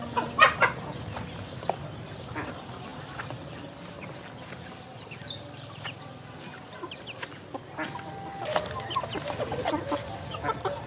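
Flock of young chickens clucking and giving short high peeps while pecking at feed, with scattered light taps; a sharp tap about half a second in is the loudest sound.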